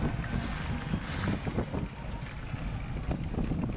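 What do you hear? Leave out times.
Wind rumbling on a handheld phone microphone, with a few light knocks from handling.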